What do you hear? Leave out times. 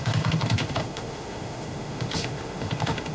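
Typing on a computer keyboard: irregular bursts of key clicks.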